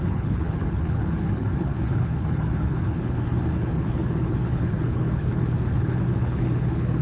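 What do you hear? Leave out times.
Cabin noise of a Boeing 787-9 in flight: a loud, steady roar of engines and airflow.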